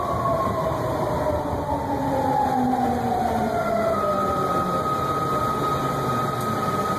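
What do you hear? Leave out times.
BART train heard from inside the car as it slows alongside a station platform.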